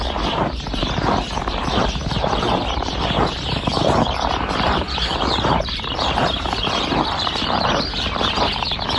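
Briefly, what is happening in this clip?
Footsteps crunching on packed snow, an irregular crackling that keeps going with each stride.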